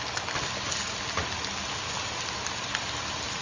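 Steady hiss of cooking: chicken cutlets sizzling on a foil-lined grill tray, with a pot of rice simmering beside them. A few light clicks come from the tongs and spatula turning the pieces.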